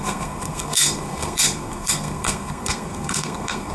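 Sharp clicks and taps from handling a model airliner and its packaging. Two loud clicks come about a second in and one and a half seconds in, followed by a run of softer, irregular ones.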